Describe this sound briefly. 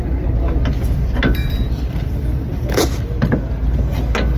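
Metal tools knocking and clinking against the steering knuckle and suspension parts of a car's front wheel assembly during suspension repair work.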